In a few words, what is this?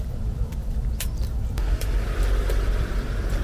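wood fire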